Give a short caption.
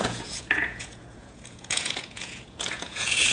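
Thin plastic bag of diamond painting drills crinkling as it is handled and opened.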